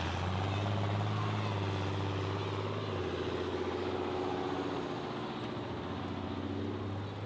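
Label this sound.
tractor engine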